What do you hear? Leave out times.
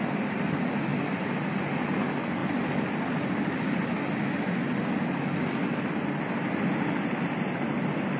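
Eurocopter AS350 helicopter running on the ground, its turbine engine whining steadily with the main rotor turning.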